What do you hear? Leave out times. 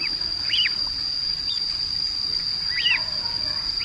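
Ducklings peeping.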